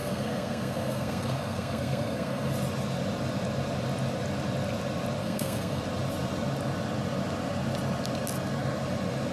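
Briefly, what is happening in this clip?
A pot of ramyun broth simmering on the stove, with a steady low hum. A few faint clinks come through.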